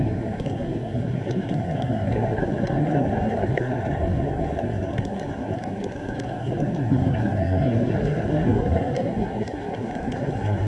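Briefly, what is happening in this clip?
Steady, muffled underwater rushing and gurgling of air bubbling out of sea-walking helmets fed by surface air hoses, heard through a GoPro's waterproof housing.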